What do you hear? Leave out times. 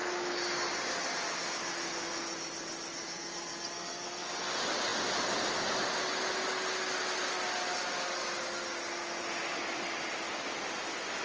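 Radio-controlled model plane's OS 61 nitro engine running at full throttle in flight, a steady high buzzing whine that swells and fades several times as the plane passes and turns.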